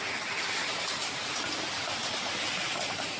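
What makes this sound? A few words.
factory machinery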